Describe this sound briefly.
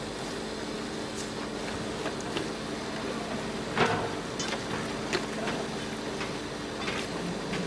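A steady machine hum holding several low tones, over a hiss of running water, with scattered knocks and clicks.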